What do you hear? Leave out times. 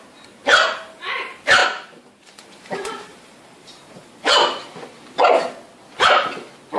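A small fluffy puppy barking at its own reflection in a mirror.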